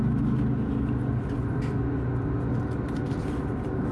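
Paper pages of a small spiral-bound journal being handled and turned: light rustling with a few soft taps, over a steady low hum.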